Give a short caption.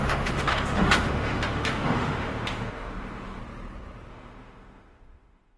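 A DIY mini tractor's motor runs steadily.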